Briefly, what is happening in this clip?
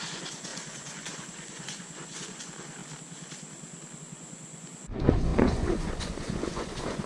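A mule's hooves crackling and crunching through dry leaf litter on the woodland floor as she walks in, over a steady faint high hum.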